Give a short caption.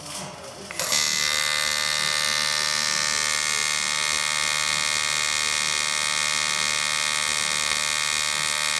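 AC TIG welding arc on thin aluminium, from an EWM Tetrix 230 AC/DC inverter welder.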